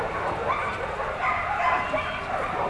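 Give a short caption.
Working dogs giving short, repeated yips and whines.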